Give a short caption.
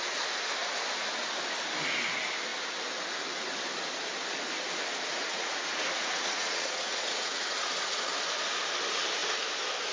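Several motorised Lego trains running at once on plastic track: a steady, even whir of their small motors and wheels.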